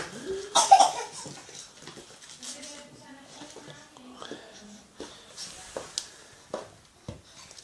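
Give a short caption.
A baby babbling and laughing, mixed with adults' quiet talk and laughter.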